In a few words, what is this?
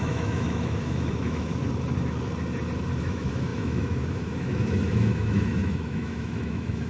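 tractor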